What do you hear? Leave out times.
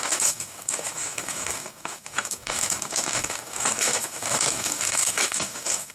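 Cardboard and packaging crinkling and rustling in irregular bursts as a toiletry advent calendar door is pried open and the item inside is handled.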